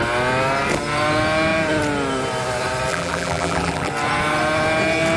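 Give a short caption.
Honda RS150R's single-cylinder four-stroke engine running under way.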